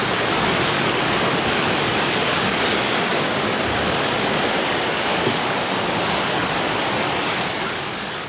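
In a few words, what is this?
surf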